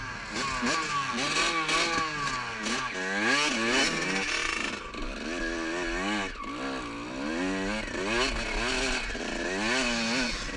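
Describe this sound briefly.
Dirt bike engine being ridden hard, its pitch rising and falling over and over as the rider works the throttle and gears, picked up from the rider's own helmet.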